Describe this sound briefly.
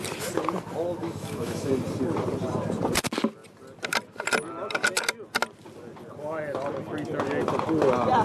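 Several sharp reports from a suppressed bolt-action rifle (a .338 fitted with a Silencer Central Banish 338 suppressor), spread through the stretch, with voices talking in the background.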